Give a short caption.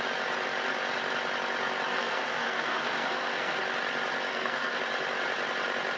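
A motor running steadily: a continuous mechanical drone made of several steady tones, with no change in speed.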